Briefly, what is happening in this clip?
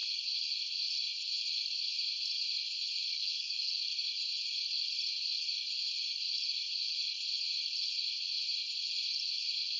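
Steady, high-pitched insect chorus that does not change, with no other sound heard.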